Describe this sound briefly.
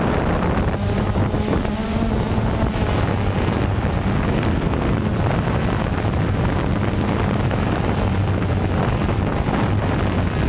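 Steady hum of a small camera drone's motors and propellers heard from the aircraft itself, with wind buffeting the microphone.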